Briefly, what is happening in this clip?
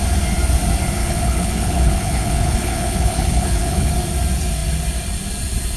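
Jakarta–Bandung high-speed electric train (KCIC400AF, 'Whoosh') passing at speed on an elevated concrete viaduct.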